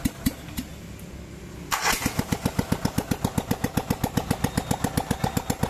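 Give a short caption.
Kawasaki FE350D single-cylinder four-stroke petrol engine running with an even firing beat, healthy and strong.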